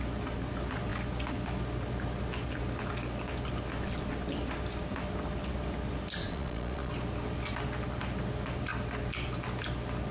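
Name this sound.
clicks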